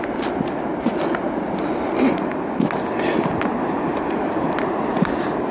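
Movement along a dirt and gravel path: a steady faint rushing noise with scattered irregular clicks and crunches.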